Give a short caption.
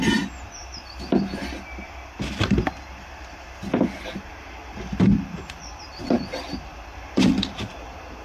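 Large kitchen knife chopping red onion on a wooden board.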